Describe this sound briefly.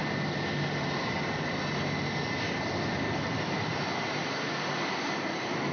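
Airbus A319 jet engines on final approach and landing.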